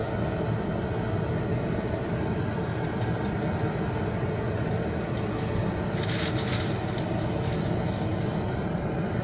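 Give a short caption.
Homemade foundry furnace firing, a steady, loud rushing noise throughout. A few light metallic clinks come from the spent aluminium cartridge casings as they are handled.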